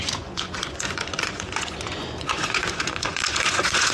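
Torn trading card pack wrapper crinkling and crackling in the hands as the cards are slid out and handled, a run of small irregular clicks and rustles.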